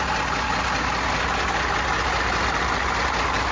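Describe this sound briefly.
Hino Ranger truck's turbo-diesel engine idling steadily.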